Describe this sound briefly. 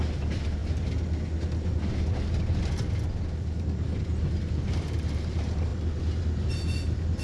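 Diesel locomotive running, heard from inside the cab: a steady low engine drone with the wheels rumbling on the rails.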